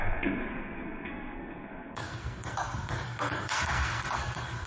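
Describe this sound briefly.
Table tennis ball clicking off racket and table in a multiball drill: a run of short, sharp ball clicks.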